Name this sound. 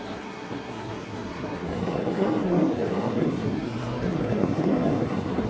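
wind noise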